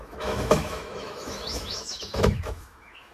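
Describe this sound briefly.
Birds chirping.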